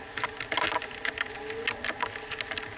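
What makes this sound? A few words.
ratchet wrench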